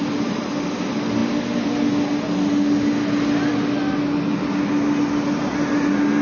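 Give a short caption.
Scania street sweeper truck at work, its engine and suction fan giving a loud, steady drone with a constant hum while its rotating brushes sweep the cobbles.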